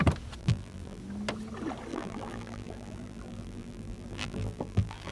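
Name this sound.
trolling motor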